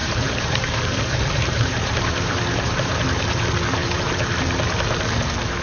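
Stand mixer running steadily, its paddle beating a wet filling of chopped scallops in a steel bowl.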